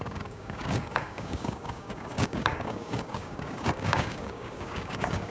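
Hands kneading a ball of soft flour dough on a wooden cutting board: irregular soft thumps and pressing, rubbing sounds, a few a second.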